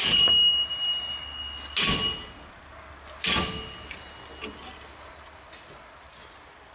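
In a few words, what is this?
hammer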